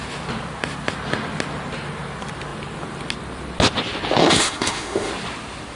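A few faint clicks, then two sharp knocks close together about three and a half seconds in, the second the louder.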